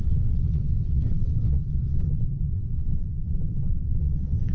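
Car driving slowly over a rough, potholed dirt road, heard from inside the cabin: a steady low rumble of tyres and suspension, with a few faint ticks from loose stones.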